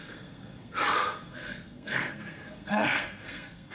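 A man breathing hard from the exertion of bodyweight squats: three short, hard breaths about a second apart.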